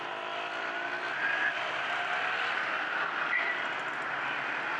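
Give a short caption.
Motorcycle engines running and accelerating in dense street traffic, their pitch rising as the pack pulls away, over steady road and wind noise.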